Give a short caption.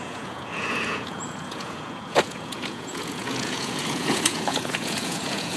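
Small BMX bike ridden on asphalt, heard faintly: tyres rolling with a few sharp clicks and knocks.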